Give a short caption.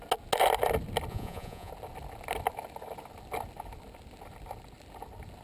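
Uneven low rumble of wind buffeting a GoPro's microphone.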